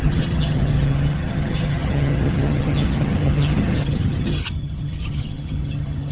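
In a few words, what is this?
wind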